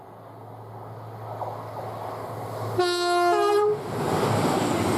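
TransPennine Express class 185 diesel multiple unit sounding its two-tone horn as it approaches: a short low note stepping up to a higher one, under a second in all. The train's rumble grows and becomes loud as it passes close by.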